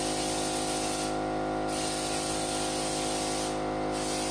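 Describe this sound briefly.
Spray gun spraying bedliner.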